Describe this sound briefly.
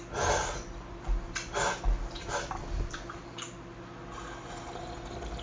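Person slurping and drinking jjamppong broth straight from the bowl.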